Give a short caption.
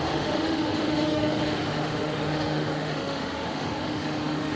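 Engine-room machinery running steadily: a loud, even drone of engines and motors with a constant low hum through it.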